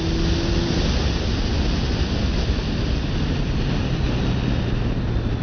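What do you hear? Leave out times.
Yamaha XSR900's three-cylinder engine running as the bike slows, its note falling gradually, under heavy wind rush on the microphone.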